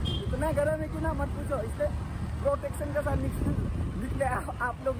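A man talking almost throughout, over a steady low rumble of road traffic.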